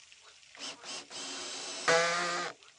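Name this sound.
drill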